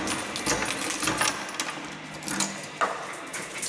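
Keys jangling and clicking at a front door, a run of small sharp metallic rattles.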